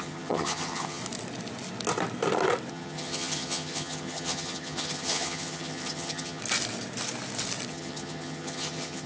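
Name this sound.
plastic bag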